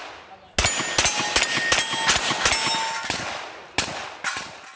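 Rapid handgun fire at steel popper targets: a fast string of shots, several a second, starting about a second in, with the steel ringing briefly after the hits. The string slows near the end.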